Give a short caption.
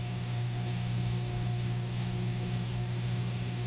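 Steady low electrical hum with a few thin steady tones above it and a constant hiss, with no other sound: the background noise of the recording.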